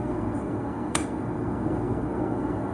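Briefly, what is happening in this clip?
Light handling sounds of leather strips and small metal eyelets on a stone bench.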